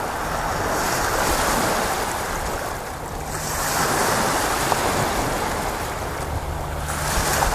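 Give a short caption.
Ocean surf.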